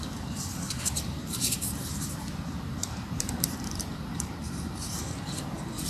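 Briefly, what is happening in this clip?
Folded paper units of a 3D origami model rubbing and scratching against each other as fingers press and slide them into place, with scattered crisp paper ticks.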